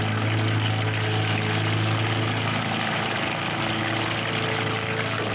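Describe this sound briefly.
Breaded perch fillets deep-frying in hot oil in a cast iron Dutch oven: a steady sizzle and crackle over a low steady hum.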